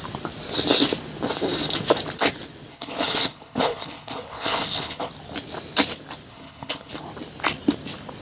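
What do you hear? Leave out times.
Close-miked chewing and crunching as a person eats a rice meal by hand: irregular bites, with sharper crunches scattered through and softer chewing between them.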